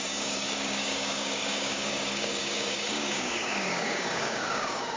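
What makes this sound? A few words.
blender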